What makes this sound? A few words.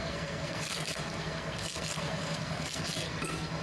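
frying food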